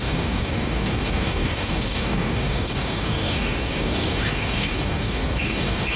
Soundscapes > Nature
20250418 12h00-15h00 - Gergueil forest chemin de boeuf
field-recording, Rural, country-side, Zoom-H2N, nature, forret, ambiance, France, spring, Cote-dor, H2N, 2025, Bourgogne-Franche-Comte, MS, 21410, windless, ambience, Mid-side, April, Forest, birds, Gergueil